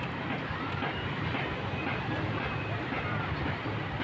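Beach ambience: a steady wash of noise with faint voices of beachgoers, and light steps on sand about twice a second as the person filming walks along the beach.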